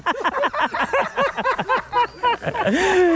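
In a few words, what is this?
laughter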